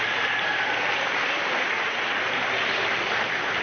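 Audience of students and parents applauding steadily.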